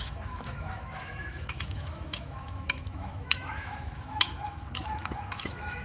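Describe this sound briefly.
Metal spoon clinking and scraping against a ceramic bowl while mashing and stirring a thick sauce. It gives a string of sharp clinks.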